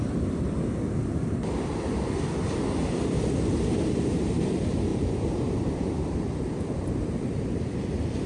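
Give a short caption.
Ocean surf breaking on a beach with wind blowing across the microphone: a steady noise with most of its weight low down.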